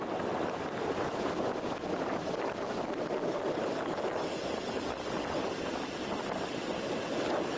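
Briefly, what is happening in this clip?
Steady wind rushing over the microphone of a road cyclist's point-of-view camera during a fast downhill run.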